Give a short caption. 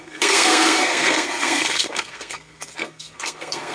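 Dry puppy kibble poured from a bag into a plastic food container.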